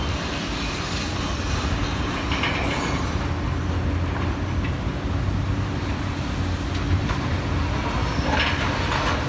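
Heavy diesel engine of the crane working a wrecking ball, running steadily with a low drone, with a few short clatters.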